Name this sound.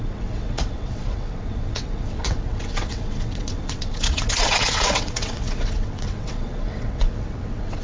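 card pack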